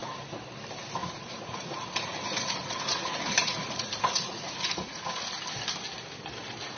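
Metal hand-cranked meat grinder crushing walnuts with cilantro and garlic: faint, scattered crunching and clicking.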